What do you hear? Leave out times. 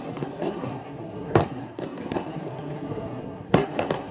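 Fireworks going off.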